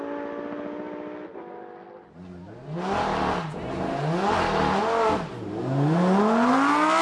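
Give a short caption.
Lamborghini Huracán EVO's 5.2-litre naturally aspirated V10 pulling past with a steady note.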